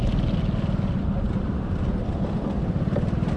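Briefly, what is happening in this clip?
Small motorcycle engine running steadily on the move.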